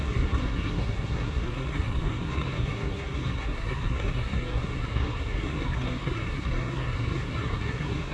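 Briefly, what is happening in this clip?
Motorcycle engine running steadily while the bike cruises along the road, heard from the rider's seat.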